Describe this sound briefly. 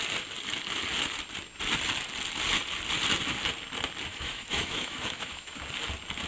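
Clear plastic bag crinkling and rustling as it is handled and pulled out of a moulded pulp-paper tray.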